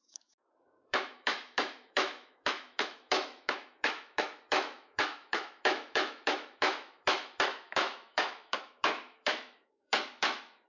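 Claw hammer tapping steadily on wooden letters glued to a board, seating them in the glue: about three sharp blows a second for some nine seconds, then two lighter knocks.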